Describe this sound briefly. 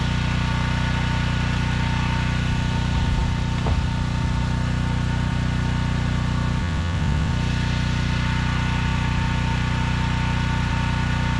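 A small engine or motor runs at a steady, unchanging speed as a constant drone.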